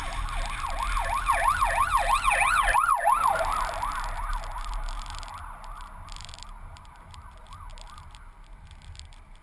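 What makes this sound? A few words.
siren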